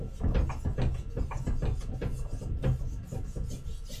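Paintbrush scrubbing oil paint onto canvas in quick, short strokes, several a second: a dry rubbing rasp of bristles against the weave.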